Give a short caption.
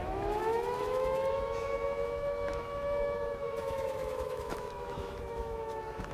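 Air-raid siren wailing.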